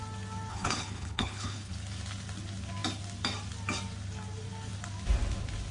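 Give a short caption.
Ginger strips frying in oil in a stainless steel wok, with a steady sizzle.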